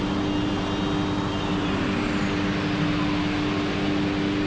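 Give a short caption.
HOMAG CENTATEQ CNC router's spindle and extraction running with a steady hum.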